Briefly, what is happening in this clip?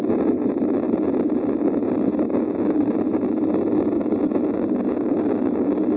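Jet airliner cabin noise: the engines and air rushing, heard from inside the cabin as a steady, unchanging drone while the plane is on the ground by the runway.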